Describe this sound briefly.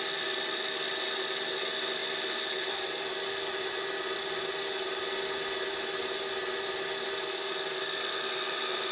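Metal lathe running with a steady whine of several tones.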